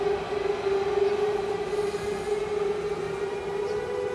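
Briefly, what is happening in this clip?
Siemens Vectron electric locomotive pulling away from a standstill, its traction converters giving the typical starting whine: a steady strong tone with a set of higher tones slowly rising in pitch as the train gains speed.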